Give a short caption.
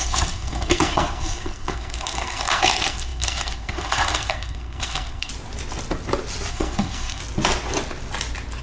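Clear plastic shrink wrap being torn off sealed trading-card boxes and crumpled by hand: irregular crinkling and crackling, with a few sharper snaps.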